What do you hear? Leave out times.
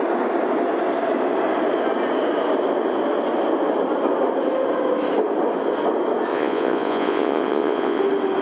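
Prague metro M1 train running on the line.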